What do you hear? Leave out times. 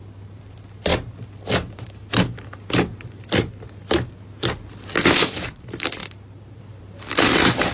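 Hands squeezing, stretching and folding slime, making sticky wet pops and clicks in quick irregular runs.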